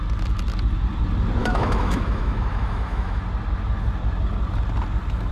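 Vehicle engine idling with a steady low rumble. Over it come a few sharp plastic clicks and a short rattle about one and a half seconds in, and another click near the end, as plastic toys are handled.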